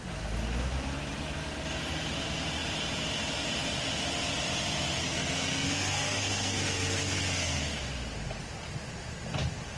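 Dump truck's diesel engine revved up to drive the hydraulic hoist as the tipper bed rises, dropping back to idle about eight seconds in. A single sharp knock near the end.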